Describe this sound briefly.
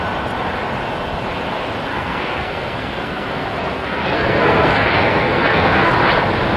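Twin-engine jet airliners heard from beside the runway.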